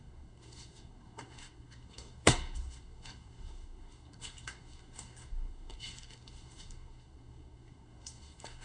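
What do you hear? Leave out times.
Clear plastic trading-card pack wrapper crinkling as fingers pick at it and peel it open.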